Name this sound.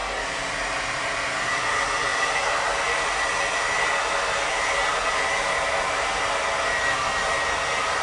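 hair dryer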